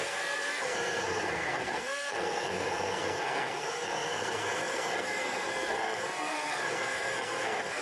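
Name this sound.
chainsaw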